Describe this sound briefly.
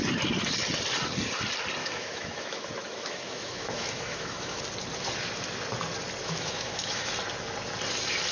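Prawns, fish and onions in oily mala sauce sizzling in a wok while a plastic spatula stirs and turns them, with short scraping strokes against the pan.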